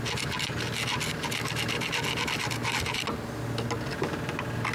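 A metal tool scraping and prying old handle wood and rust out of the eye of a rusty 1800s ball peen hammer head held in a vise. Quick, rough scraping strokes come thick and fast for about four seconds, then sparser, with a few more near the end.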